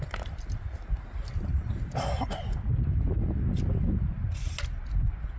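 Low, uneven wind rumble on the microphone, with a few short knocks and rustles as the phone camera is handled against tripod-mounted binoculars.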